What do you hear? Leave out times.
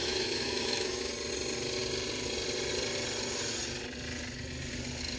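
A bowl gouge cutting the outside of a spinning green spalted-ash bowl on a wood lathe: a continuous scraping hiss as the wet wood peels off in long shavings.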